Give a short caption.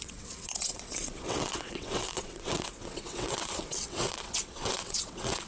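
Close-miked crunching and chewing of crushed ice topped with pomegranate seeds and grains, bite after bite in an irregular stream of sharp crunches.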